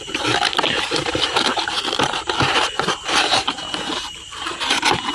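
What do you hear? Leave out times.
Cardboard packaging being handled: flaps scraping and rustling and small inner cardboard boxes knocked and slid, in an irregular run of crinkles and sharp taps.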